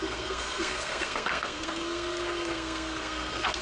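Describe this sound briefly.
Scattered light clicks and knocks of rigid 3D-printed plastic armour pieces shifting against each other as the forearm and hand are moved, over a steady machine hum.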